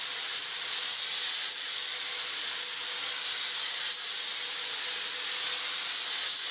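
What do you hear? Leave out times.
Compressed-air paint spray gun hissing steadily as it sprays paint onto a boat hull.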